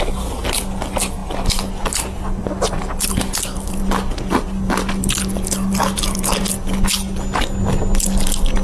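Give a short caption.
Close-miked eating of large baked stuffed buns: bites into the bun and chewing, with many small sharp clicks and crackles from the mouth.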